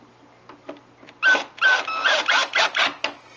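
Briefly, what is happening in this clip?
Cordless drill/driver driving small screws into the metal RCA-cable plate of a Technics 1200 turntable.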